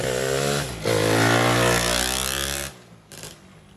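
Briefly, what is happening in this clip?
Tuned 116cc underbone racing motorcycle revving hard, its buzzing engine note climbing as it accelerates.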